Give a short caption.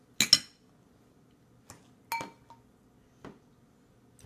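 A metal spoon clinking and scraping against a ceramic bowl as food is scooped out for feeding.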